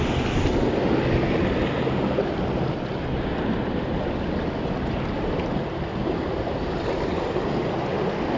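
Steady ocean surf washing against a rock jetty, with wind rumbling on the microphone.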